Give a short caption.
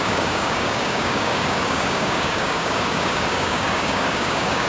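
Steady rushing of a mountain stream.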